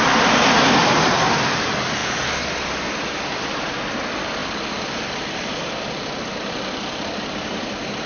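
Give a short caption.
Road traffic.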